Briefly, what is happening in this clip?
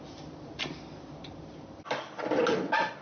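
Kitchen utensils and packaging being handled: a few light clicks.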